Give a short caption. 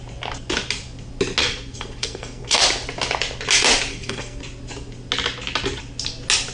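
Plastic shrink wrap being peeled and torn off a lithium-ion battery pack by hand.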